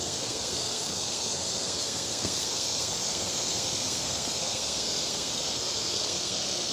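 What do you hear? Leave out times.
Steady, high outdoor hiss of a grassy field in summer.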